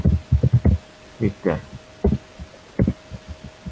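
Computer keyboard keystrokes heard over a video call: a quick run of dull taps in the first second, then scattered taps, with a faint steady tone underneath.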